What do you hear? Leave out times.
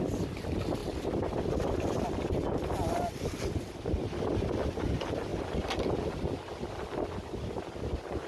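Wind buffeting the microphone in a steady, uneven rumble, with indistinct voices talking in the background at times.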